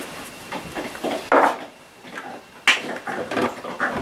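A few sharp taps and knocks as salt is shaken from a small cup into the plastic bowl of a food processor, with the loudest knock about one and a half seconds in.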